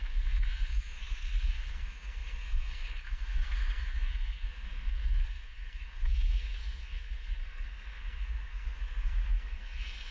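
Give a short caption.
Wind buffeting a helmet-mounted action camera's microphone during a ski descent, a gusty low rumble, with the hiss and scrape of skis on snow coming and going.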